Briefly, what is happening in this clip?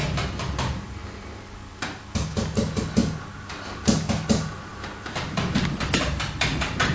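Paintbrush dabbing oil paint onto a canvas on an easel: a long run of irregular soft taps and clicks as the bristles strike the surface, over a faint low hum.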